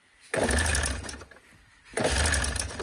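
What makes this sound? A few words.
snowmobile engine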